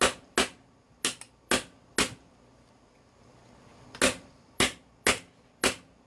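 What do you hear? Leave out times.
Hammer striking a steel punch on an old wall fan's electric motor housing, knocking out the fasteners that hold the casing together. The blows are sharp metallic strikes in quick runs of three to eight.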